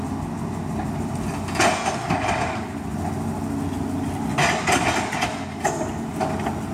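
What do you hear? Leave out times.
Tracked hydraulic excavator's diesel engine running steadily while it tears down a house.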